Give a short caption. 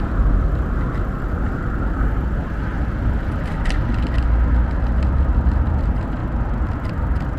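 City street traffic noise.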